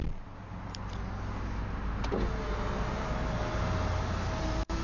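A click, then over a low steady rumble the Mini Cooper Clubman S's electric window motor whines at a steady pitch for about two and a half seconds, starting about two seconds in and stopping abruptly.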